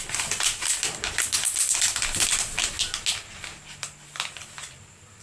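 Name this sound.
plastic bag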